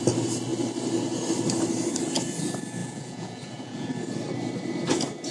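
Claw machine's gantry motors whirring steadily as the claw is moved and lowered over the prizes, with a couple of sharp clicks partway through.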